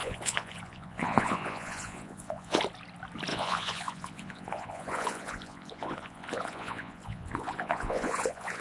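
Kayak paddle strokes through calm river water, a splash and swish about every two seconds with water trickling off the blade, and a couple of sharp knocks in between.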